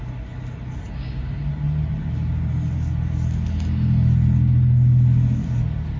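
A low rumble with a steady hum in it, swelling over a few seconds to a peak about four and a half seconds in and then fading, like a motor vehicle passing. Faint scratching of a comb and fingernails on the scalp runs underneath.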